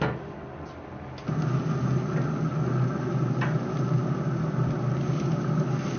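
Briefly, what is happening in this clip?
Beef burger patties and bacon sizzling steadily on a pellet grill's hot grate, over a low steady hum.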